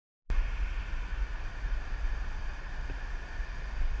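Wind buffeting the microphone of an action camera on a pole held out ahead of a moving rider: a low, gusty rumble with a steady hiss above it. It starts abruptly about half a second in and cuts off just at the end.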